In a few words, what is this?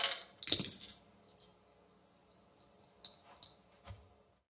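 clicking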